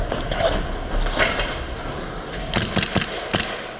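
Rustling movement, then four sharp airsoft shots about three seconds in: three in quick succession and a fourth a moment later.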